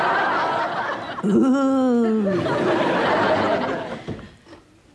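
Sitcom studio audience laughing, with one drawn-out voice gliding down in pitch about one and a half seconds in; the laughter dies away about four seconds in.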